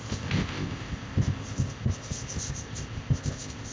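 Marker pen writing on a whiteboard: faint, irregular scratchy strokes of the felt tip as letters are written, with small soft taps.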